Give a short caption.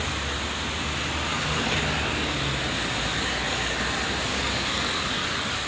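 Steady hiss of city traffic on rain-wet roads, with engine rumble coming and going.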